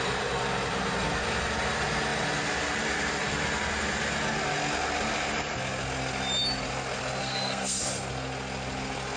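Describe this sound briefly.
Engine of a large forklift boat lifter running steadily as it drives along carrying a boat.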